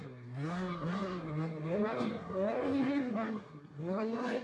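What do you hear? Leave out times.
Ski-Doo snowmobile engine revving up and falling back again and again as the throttle is worked through deep powder.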